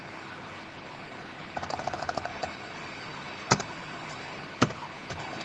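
Computer keyboard keys being typed: a quick run of about ten light taps about two seconds in, then two sharper single key clicks about a second apart, and a few faint clicks near the end.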